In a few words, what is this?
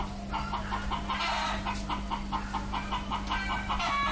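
animal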